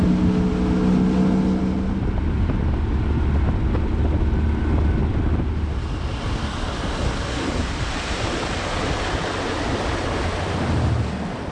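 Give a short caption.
Outboard motor driving a small fishing boat at speed, with wind rushing on the microphone and the hiss of the wake spray.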